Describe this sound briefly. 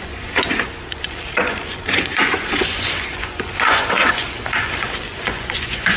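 Irregular light clicks and knocks of car parts and a socket wrench being handled in an engine bay.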